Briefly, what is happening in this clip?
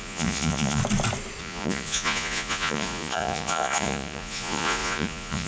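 Clicking and clattering of a soldering iron, solder and a small circuit board being handled on a work surface.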